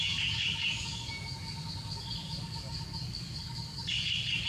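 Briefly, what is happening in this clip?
Wild birds calling over a steady high insect drone.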